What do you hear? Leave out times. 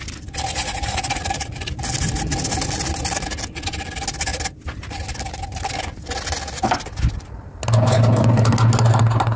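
Sandpaper rubbed by hand over carved wood, a soft scratching.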